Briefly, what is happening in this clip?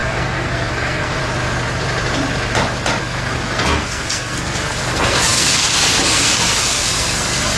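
Moffett Mounty truck-mounted forklift's engine running steadily.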